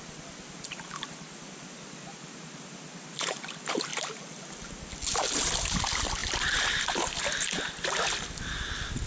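A snook strikes a fishing lure with a loud splash about five seconds in, after two short clicks; the hooked fish then keeps splashing and thrashing at the water's surface as it is fought toward the kayak.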